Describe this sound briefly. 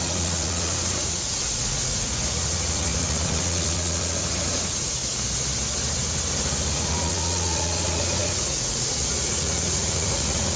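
PDTHR-200 truck-mounted DTH drilling rig at work: its engine running steadily under a loud, continuous hiss of compressed air from down-the-hole drilling.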